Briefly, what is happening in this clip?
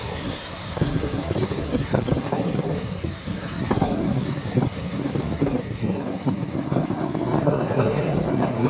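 Wind buffeting the microphone in uneven gusts, with people talking in the background.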